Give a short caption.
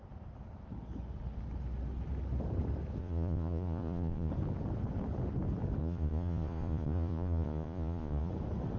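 Road noise and wind from a moving vehicle.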